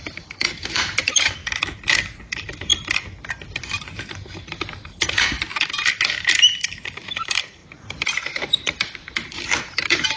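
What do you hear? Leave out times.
Wooden and brass mechanism of a hand-cranked automaton clicking and clattering as it is turned. Gears, cams and levers tick and knock in irregular clusters, with short quieter pauses between them.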